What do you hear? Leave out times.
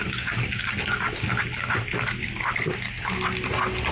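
A dog chewing, licking and tearing at a raw beef strip steak.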